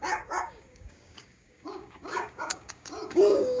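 Several short animal calls in scattered bursts.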